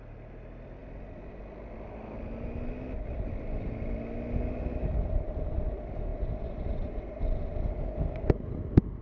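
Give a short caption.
Triumph Tiger 1200 XRT's three-cylinder engine accelerating away, its pitch rising, with wind noise on the microphone building as speed rises.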